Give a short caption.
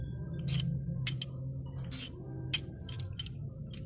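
Long steel cylinder head bolts from an Isuzu 4HG1 diesel clinking against one another as they are handled in a gloved hand.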